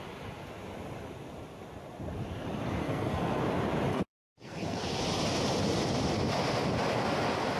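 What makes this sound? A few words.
sea waves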